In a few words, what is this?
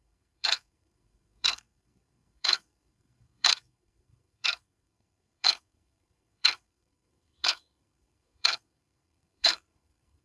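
clock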